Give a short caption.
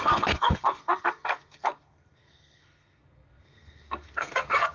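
Chicken clucking in quick runs of short calls, in three stretches.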